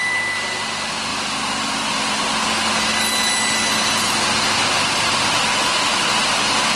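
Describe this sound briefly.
Five-blade aluminium profile end milling machine running a cycle: its blade motors run steadily while clamped aluminium profiles are carried past the cutters.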